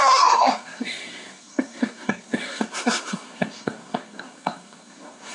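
Baby laughing: a loud, pitched squeal of laughter at the start, then a run of short, quieter breathy laugh pulses, a few a second, that stop about a second before the end.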